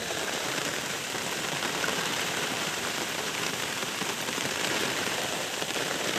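Steady hiss of rain falling on shallow floodwater.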